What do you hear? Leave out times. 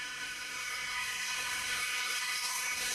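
Walk-behind lawn mower running with a steady buzz at a constant engine speed.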